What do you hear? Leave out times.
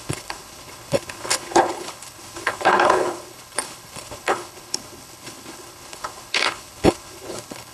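Small metal parts of an Angelus L-style can-seamer pin assembly clicking and clinking as it is taken apart by hand: cap, washer, roll and bearing pieces handled and set down on a tabletop.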